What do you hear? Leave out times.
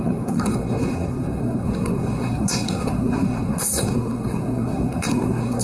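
A person quietly chewing and biting food, with a few short wet mouth clicks here and there.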